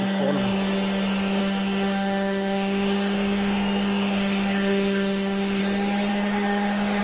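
Milwaukee M18 cordless orbital sander running steadily as it sands a painted steel beam: a constant-pitched motor hum over the hiss of the pad on the paint.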